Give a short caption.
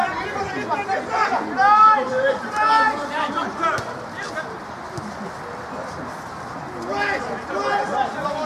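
Football players and spectators calling and shouting across the pitch over a babble of distant voices.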